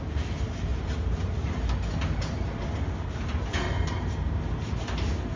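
Hands wiping and scrubbing the dirty wire grill of an old metal box fan, with scattered short scrapes and light rattles of the grill, over a steady low hum.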